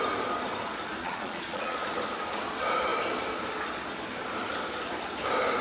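A man's slow, heavy breathing while he sits in an ice bath, one breath swelling up about every three seconds.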